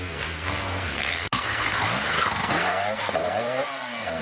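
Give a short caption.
Enduro dirt-bike engines revving hard on a steep climb.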